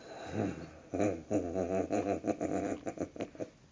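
Domestic cat growling low while mouthing a catnip sock: one short growl about half a second in, then a longer run of rapid pulsing growls that stops shortly before the end.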